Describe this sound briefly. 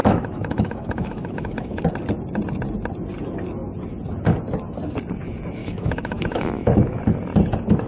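Crows tapping, pecking and scratching on a skylight's glass and the roof around it: irregular sharp taps with a few louder flurries of taps and scraping.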